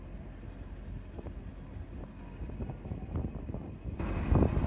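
Bus engine and road noise heard from inside the moving bus: a steady low rumble with scattered knocks and rattles. About four seconds in, a loud burst of rushing noise, like wind buffeting the microphone, takes over for a second or so and cuts off abruptly.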